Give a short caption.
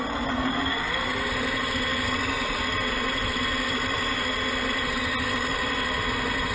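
Radio-controlled Freightliner tractor-trailer driving with a steady engine drone over a low rumble.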